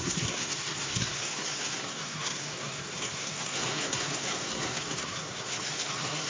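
Heavy rain falling steadily: a dense, even hiss with scattered drop ticks and a faint steady low hum underneath.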